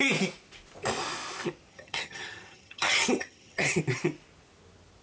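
A boy laughing in several short, breathy bursts spread over a few seconds.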